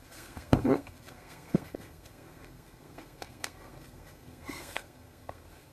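Makeup brush blending powder contour on the face close to the phone microphone: faint scratchy brush strokes, with a short thump about half a second in and a few light clicks.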